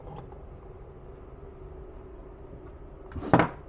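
A single short clunk about three and a half seconds in as the LiFePO4 battery pack is handled on the workbench, with a couple of small clicks before it over a faint steady hum.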